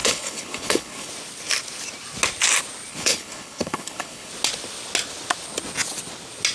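Curved billhook knife chopping the fibrous green husk off a tender coconut: about a dozen sharp, separate chops at an uneven pace.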